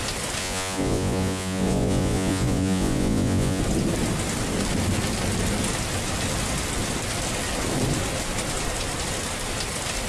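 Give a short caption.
Heavy rain falling steadily, with thunder rumbling again and again in long, low rolls.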